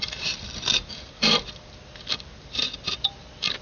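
Toy horse figurine being moved across a hard floor: several short, irregular scrapes and light taps, the loudest about one and a half seconds in.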